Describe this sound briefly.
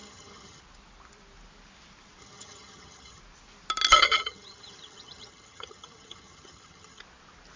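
A steak knife and fork scrape and clink against a ceramic plate in three short bursts.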